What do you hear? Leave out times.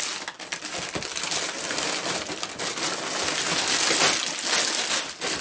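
Sealed plastic bags of Lego bricks crinkling and rustling as they are pulled and tipped out of a cardboard box onto a table, with many small clicks.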